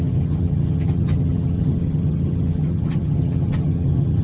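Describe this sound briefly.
Turboprop airliner in cruise, heard from inside the cabin beside the propeller: a loud, steady drone with several fixed low tones that holds unchanged throughout.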